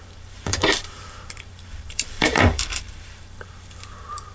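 Chainmail of blackened stainless steel rings jingling as it is handled, with a short jangle just under a second in and a louder one about two and a half seconds in, and faint metal clicks in between.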